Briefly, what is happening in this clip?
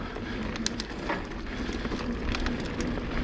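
Mountain bike riding down a dirt singletrack trail: a steady rolling rumble from the tyres and frame, broken by frequent clicks and rattles as the bike goes over bumps.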